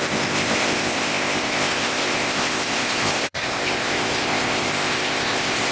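Heavy rain pouring onto puddled ground, a dense, steady hiss of drops splashing into standing water. It breaks off for an instant a little over halfway through.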